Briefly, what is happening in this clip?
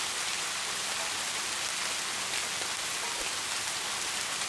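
Steady rain falling, an even hiss.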